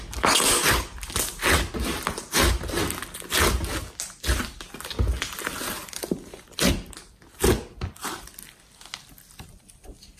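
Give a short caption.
Hands kneading, squeezing and stretching a large mass of glossy slime mixed with clay and glitter: sticky squelching with crackly pops of trapped air. It comes in irregular bursts with two brief pauses.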